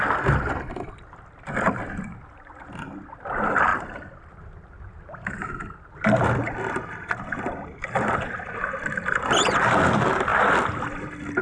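Choppy sea slapping and splashing against the hull of a small outrigger boat, in surges every couple of seconds.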